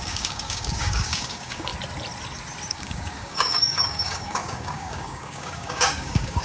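Water trickling and pouring as rice is washed by hand, with a few light knocks.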